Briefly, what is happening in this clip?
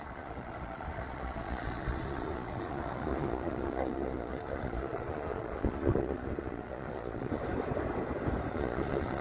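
Case IH 7250 Magnum tractor's six-cylinder diesel engine running steadily at low speed as the tractor drives slowly past.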